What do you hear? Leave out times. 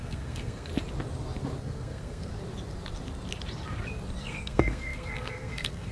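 Kitten chewing dried fish: a string of small, irregular mouth clicks and crunches.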